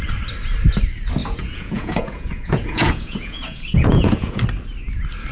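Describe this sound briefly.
Irregular knocks, clicks and scrapes of hand work on a mobile-home gutter fixed to the house with staples, as the gutter and its staples are pried and pulled loose.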